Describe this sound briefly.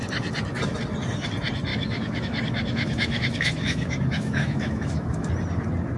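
A pug panting quickly in a steady run of short breaths.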